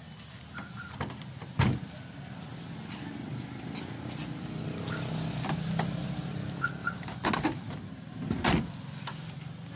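Sharp clicks and knocks at a van's exterior door handle and locks as the newly installed car alarm is tested. A few short, high, faint beeps, one pair near the middle, sound over a steady low motor hum that swells and fades.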